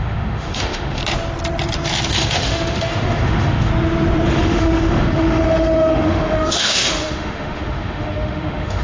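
Masking tape and masking paper being handled: crackling and clicks as the paper is pressed and the tape worked along its edge, then one loud short rip of tape about six and a half seconds in. A steady hum runs underneath from about half a second in.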